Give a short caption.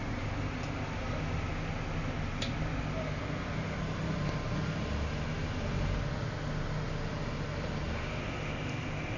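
Steady low mechanical hum, with a few faint, sharp clinks of dishes.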